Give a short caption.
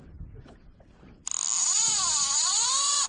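Fishing reel's drag paying out line to a running fish.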